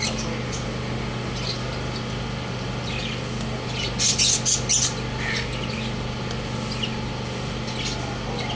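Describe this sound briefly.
A rooster pecking grain from a stainless steel bowl, its beak clicking against the metal in short runs.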